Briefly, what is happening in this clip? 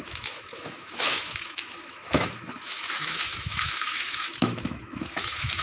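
Cardboard shipping box being handled with its plastic wrapping crinkling and rustling.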